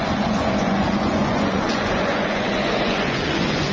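Loud, steady street-traffic noise from motorbikes and cars running close by.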